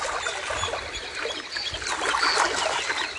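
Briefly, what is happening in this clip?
Small birds chirping: many short, scattered calls, over faint clicks and rustling.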